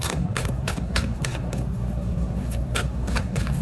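A tarot deck being shuffled by hand, overhand, the cards slapping together in a run of short sharp clicks, a few a second, with a short pause about two seconds in. A steady low hum runs underneath.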